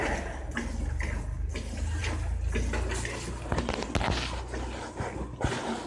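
Milk squirting into a steel pail as a water buffalo is milked by hand, in rhythmic spurts about twice a second. A few sharp knocks about four seconds in are the loudest sound.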